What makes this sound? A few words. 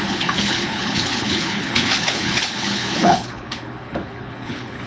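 water tap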